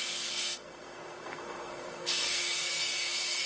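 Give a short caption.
Bench buffer running, its motor humming steadily, with a steel knife blade pressed against the spinning buffing wheel, giving a high hiss as it is polished.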